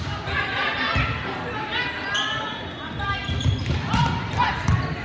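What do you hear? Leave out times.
Volleyball play in a large, echoing gym hall: thuds of the ball being served, passed and hit.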